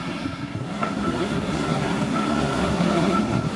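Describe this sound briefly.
A boat's engine running steadily under way.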